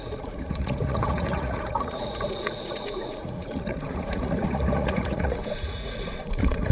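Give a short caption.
Scuba regulator breathing underwater: short hissing inhalations alternating with gurgling rushes of exhaled bubbles.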